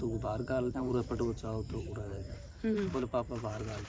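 Speech: conversational talk in an interview, with short pauses, over a steady low hum.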